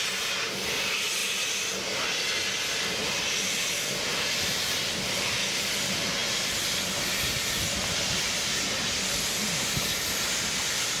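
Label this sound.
steam locomotive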